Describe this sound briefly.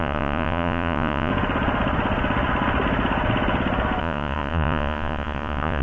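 A small engine running steadily with a fast, even beat.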